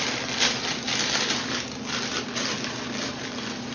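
Plastic bag of dry cake mix crinkling in the hands as it is worked open, in irregular rustles.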